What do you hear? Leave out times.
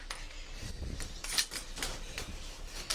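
Clothing rubbing over a body-worn camera's microphone, with a run of irregular sharp clicks and knocks from handling in a vehicle's cargo area.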